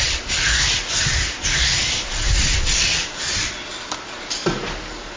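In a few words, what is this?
lint roller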